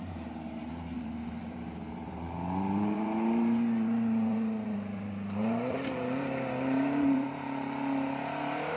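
Small off-road 4x4's engine revving under load as it drives up a deep, muddy, rutted track. The revs climb about two and a half seconds in, then rise and fall with the throttle.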